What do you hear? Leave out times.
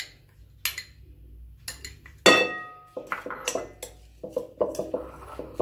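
Metal spoon stirring a crumbly mix of crushed chocolate sandwich cookies and nuts in a glass bowl, scraping through the crumbs with irregular clinks against the glass.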